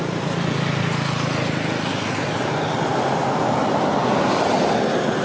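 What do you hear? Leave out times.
Road traffic: motor vehicles passing, engine and road noise swelling and fading several times.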